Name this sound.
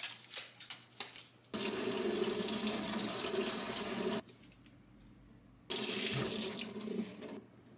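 water tap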